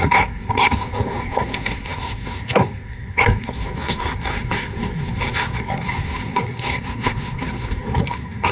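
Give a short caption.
Butchering a raw carcass with a knife on a wooden cutting board: meat tearing as it is cut and pulled off the ribs, the blade scraping along bone, and scattered sharp knocks of knife and bones on the board.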